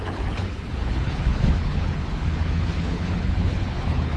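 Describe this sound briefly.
Outdoor ambience on a wet street.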